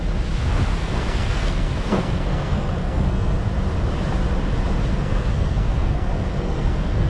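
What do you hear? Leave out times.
A vehicle driving along a dirt bush track, its engine and tyres on the gravel mixed with a steady low rumble of wind on the outside microphone.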